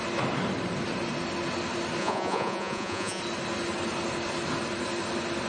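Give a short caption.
CNC vertical lathe running with its chuck and table spinning: a steady mechanical hum with a held tone over a rushing noise.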